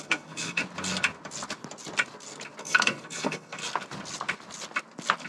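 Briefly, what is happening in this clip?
Hand tools working the exhaust manifold nuts on the front of the engine.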